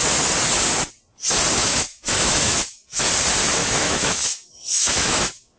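Compressed air blown in short bursts through a mower carburetor's jets to clear any dirt blocking them: five hissing blasts of roughly half a second to a second each, then a brief one at the end.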